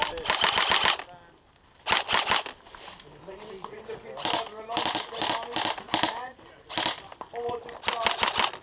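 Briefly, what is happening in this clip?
Airsoft guns firing.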